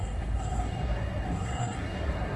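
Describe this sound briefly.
City street traffic: a steady rumble of passing cars and engines.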